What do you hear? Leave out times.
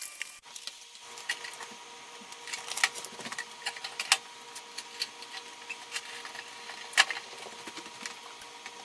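Scattered light clicks and taps of a hand screwdriver and small screws on the cooktop's sheet-metal bottom cover as the screws are started loosely.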